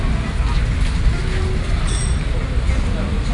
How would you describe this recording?
In front of the restaurant, Traffic Sound, Binaural recordings, Zoom H6+ Soundman OKM II